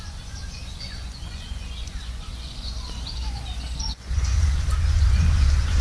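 Birds chirping and singing faintly over a low, steady rumble; the rumble becomes much louder about three and a half seconds in.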